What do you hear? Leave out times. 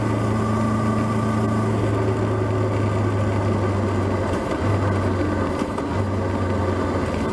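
Honda CB500X's parallel-twin engine running steadily at road speed, with wind rushing over the camera microphone.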